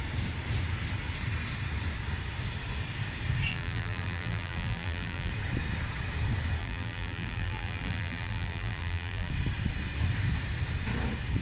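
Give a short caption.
Tarpaulin-covered freight wagons rolling past on the rails.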